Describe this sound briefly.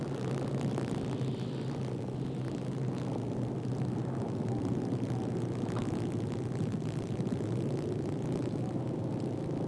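Steady drone of many vehicle engines running together as a pack of attacking cars circles.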